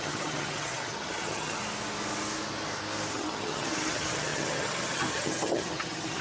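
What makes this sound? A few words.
machine hum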